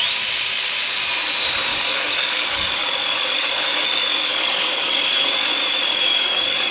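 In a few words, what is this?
chainsaw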